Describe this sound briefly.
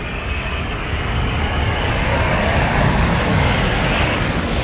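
Fighter jet flying over.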